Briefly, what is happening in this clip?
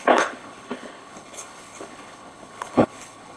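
Hands handling a leather strap against a wooden toolbox lid.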